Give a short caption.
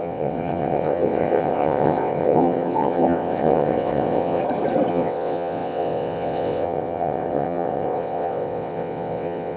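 Scuba breathing heard underwater.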